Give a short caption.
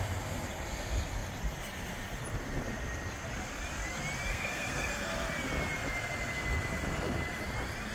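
City bus engines and road traffic. A Mercedes-Benz Citaro single-decker bus pulls away from the kerb.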